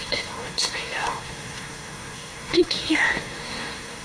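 A person whispering faintly, with a few sharp clicks, the loudest about three-quarters of the way through.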